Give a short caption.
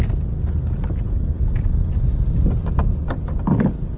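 Wind rumbling steadily on the microphone on open water, with a few light clicks and knocks from handling gear on the kayak.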